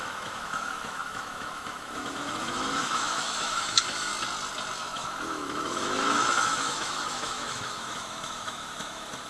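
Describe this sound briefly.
Jawa 250/353 motorcycle's single-cylinder two-stroke engine under way, its pitch climbing and falling back several times as the throttle opens and closes.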